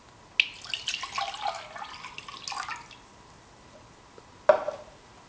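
Water poured from a plastic cup into a glass measuring jug, splashing and trickling for about two seconds. A single light knock follows about four and a half seconds in.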